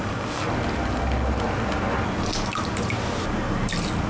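Tea trickling and dripping through a small metal mesh strainer into a ceramic mug, with a few short light clicks in the second half.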